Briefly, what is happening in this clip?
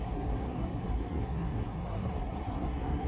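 Kobe Municipal Subway 6000 series train running at speed through a tunnel, heard from inside the car: a steady, loud rumble of wheels on rail with a steady whine held at one pitch.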